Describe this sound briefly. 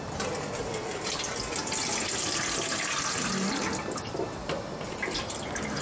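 Water poured from a plastic jug into an aluminium steamer pot, in two pourings.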